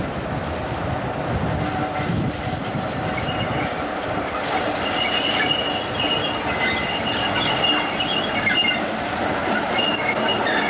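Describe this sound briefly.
British Rail Class 47 diesel-electric locomotive with its Sulzer twelve-cylinder engine running as it hauls a passenger train round a tight curve, with rail noise from the wheels.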